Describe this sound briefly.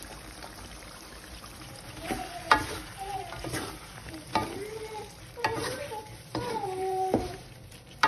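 Chicken pieces in chili sauce simmering and sizzling in a metal wok, stirred with a spatula that knocks and scrapes against the pan several times.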